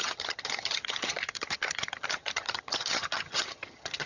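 Clear plastic packaging bags crinkling and crackling as they are handled and opened by hand, a dense run of small crackles.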